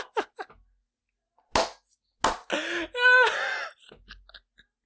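A man laughing hard and breathlessly into a close microphone. Quick short bursts fade out in the first second, then come near-silent gaps broken by two sharp bursts, and a high-pitched held note of laughter about three seconds in.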